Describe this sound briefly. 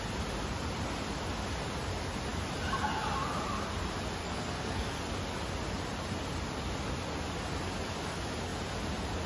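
Steady rush of water pumped up the sloping sheet wave of an indoor surf machine, a constant even roar of spray.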